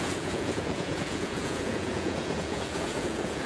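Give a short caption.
A freight train's cars rolling past close by: a loud, steady rumble of steel wheels on the rails that does not let up.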